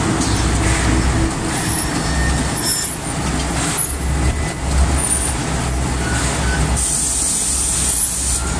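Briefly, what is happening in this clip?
Automatic milk powder bag packing machine running: a steady low hum with scattered clanks and clicks from its grippers and conveyors.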